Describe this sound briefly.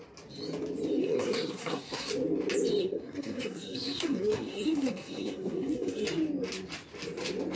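A loft of domestic pigeons cooing, with low coos repeating all the way through.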